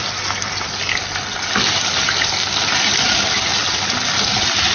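Raw chicken pieces sizzling in hot oil with cumin and fenugreek seeds in a wok, stirred with a spatula; a steady hiss with small crackles, getting a little louder about two seconds in.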